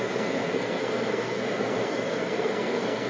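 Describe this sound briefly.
Steady, even background hiss and hum with a faint high tone: room noise, with no distinct events.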